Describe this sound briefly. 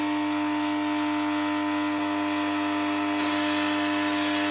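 A steady humming drone held on one pitch.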